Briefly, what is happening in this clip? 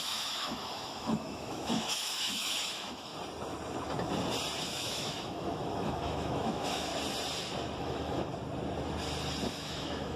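LNER B12/3 4-6-0 steam locomotive 8572 and its goods wagons passing slowly on the next track, wheels rumbling and knocking.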